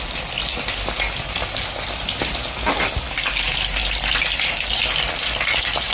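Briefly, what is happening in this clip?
Shrimp lollipops deep-frying in hot oil in a wok: a steady, dense crackle and sizzle of bubbling oil.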